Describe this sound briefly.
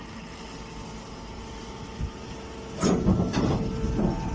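Hay baler's machinery running with a steady hum.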